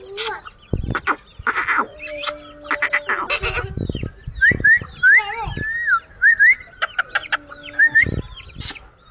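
Ring-necked parakeets chattering: many short, quick chirps, clicks and a few harsh squawks, the loudest squawk near the end.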